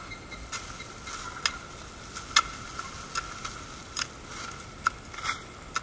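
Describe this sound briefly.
Scattered sharp clicks and scrapes of a stick and gloved hands clearing soil and leaf litter, over a faint, steady high-pitched whine.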